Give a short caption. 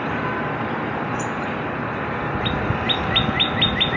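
Northern cardinal singing.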